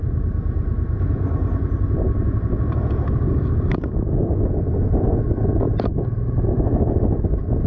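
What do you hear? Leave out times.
Motorcycle riding along, its engine running under a steady rush of wind over a helmet-mounted microphone.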